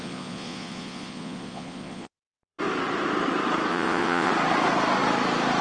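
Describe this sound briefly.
Steady outdoor background noise.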